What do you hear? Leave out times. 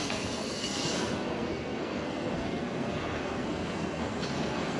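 Freight train rolling past: a steady rumble of steel wheels on rail.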